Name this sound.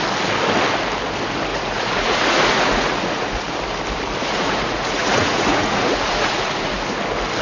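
sea waves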